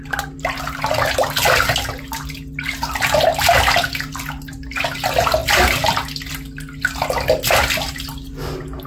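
Water splashed from cupped hands onto the face over a sink, rinsing after a shave, in four bursts about two seconds apart over a steady low hum.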